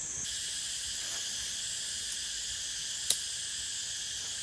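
Steady chorus of insects: a high, continuous buzzing that grows fuller about half a second in as more insects join. A single sharp click sounds near three and a half seconds in.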